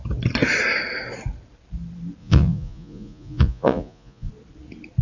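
A soft breath out, then a few single, sharp computer clicks spaced about a second apart.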